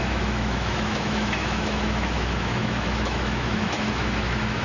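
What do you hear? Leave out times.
DE10 diesel-hydraulic locomotive's engine running, a loud, steady low drone.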